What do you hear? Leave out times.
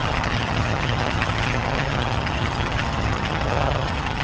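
Electric mountain bike tyres rolling and crunching over a gravel path, with wind rumbling on the microphone.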